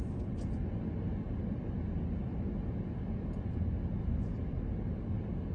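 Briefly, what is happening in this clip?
Steady low rumble of a car on the move, road and engine noise, with a few faint high clicks.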